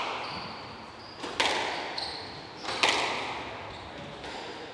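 Squash rally: the ball cracks sharply off rackets and walls twice, about a second and a half apart, each hit echoing in the enclosed court, with brief shoe squeaks on the wooden floor between them.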